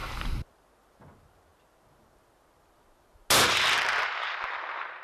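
A .308 rifle fired with a reduced-velocity 150-grain load: after a quiet pause, one sudden loud report about three seconds in, its echo fading over about two seconds. A second sharp crack comes near the end.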